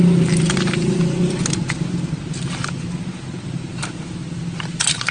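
A low, steady hum that weakens over the first few seconds, with scattered sharp clicks of stones being handled.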